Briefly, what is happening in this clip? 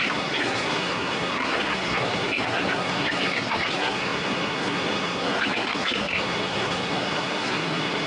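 Bulbuls calling.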